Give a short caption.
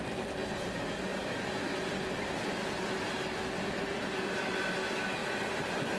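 Freight train tank cars rolling past, with a steady rumble and the clatter of steel wheels over the rail joints.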